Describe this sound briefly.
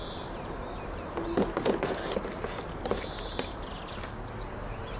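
Pieces of marinated catfish and a plastic tub being handled.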